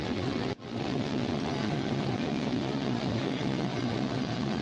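Water pouring from a stone channel outlet and splashing into a pool: a steady rushing noise, broken by a brief dropout just under a second in.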